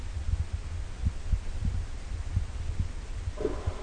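A low rumble with irregular soft thumps; about three and a half seconds in, a reggae track starts playing from the television.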